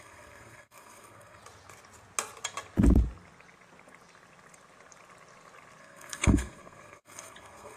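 Hot oil-and-tomato masala bubbling in a cooking pot as yogurt is added and stirred in with a plastic spatula. There are two short loud thumps, about two and a half seconds in and again later.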